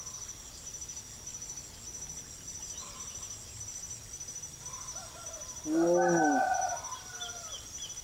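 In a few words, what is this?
chicken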